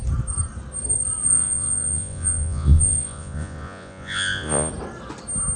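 A crow cawing: one loud harsh call falling in pitch about four and a half seconds in, with fainter calls before it. A dull low thump sounds about two and a half seconds in.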